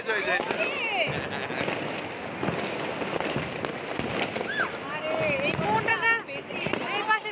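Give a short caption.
Fireworks and firecrackers banging and crackling across the city, one after another, over a steady haze of noise. Voices shout and whoop in rising-and-falling calls throughout.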